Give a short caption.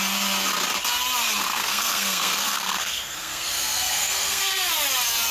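Die grinder with a wood-carving burr cutting into a log. Its whine rises and falls in pitch throughout as it is worked into the wood.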